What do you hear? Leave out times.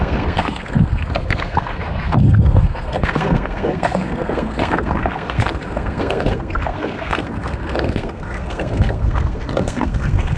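Kayak under paddle: water rushing and lapping along the hull, with repeated irregular splashes from the paddle blades and a few louder low knocks.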